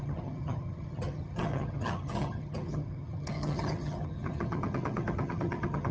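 Kobelco SK135SR-3 excavator travelling on its steel tracks, its diesel engine running underneath. Irregular squeaks and clanks from the track links settle, about four and a half seconds in, into a fast, even clatter.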